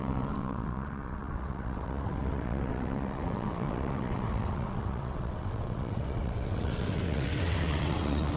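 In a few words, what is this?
truck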